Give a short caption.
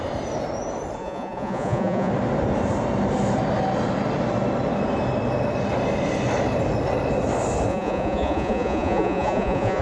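An R142-series New York City subway train running along the platform in an underground station.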